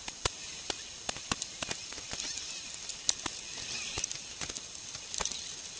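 Soldering iron melting solder onto component joints on a circuit board: a faint steady hiss with irregular small crackles and clicks from the sizzling flux.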